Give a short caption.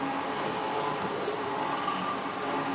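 Metal shaper running, its ram stroking back and forth while the single-point tool cuts steel on each forward stroke. A steady mechanical clatter with a slow repeating cycle.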